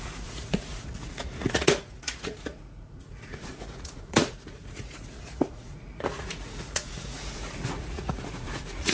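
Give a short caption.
A parcel being opened by hand: irregular crinkling and rustling of packaging with sharp clicks and short tearing sounds, over a steady low hum.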